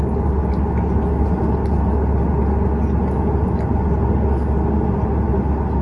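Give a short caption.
A steady low rumble of background noise, unchanging throughout.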